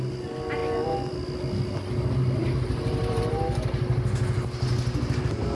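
A motorcycle engine running, its low pulsing growing louder from about two seconds in.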